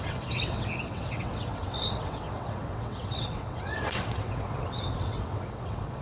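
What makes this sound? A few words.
golf club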